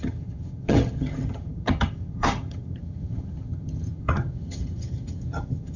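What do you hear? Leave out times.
Trading cards in hard plastic holders being handled and set down on a table: scattered sharp clicks and taps.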